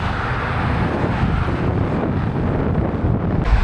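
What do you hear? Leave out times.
Wind buffeting the microphone of an action camera on a moving road bike, a steady low rumble.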